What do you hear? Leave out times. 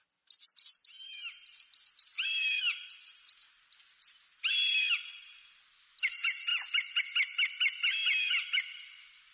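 Hawk calling: a few separate harsh, downward-curving cries.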